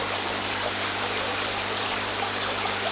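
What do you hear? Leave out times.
Aquarium water trickling and splashing steadily, with a steady low hum underneath.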